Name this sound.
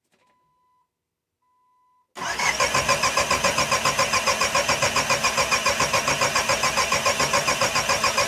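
engine starter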